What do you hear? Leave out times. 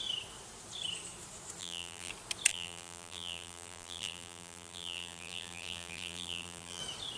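Honeybees buzzing around an open hive, a low steady hum. Over it run short, high, falling chirps in quick runs of two to five, repeating throughout, and there are two sharp clicks.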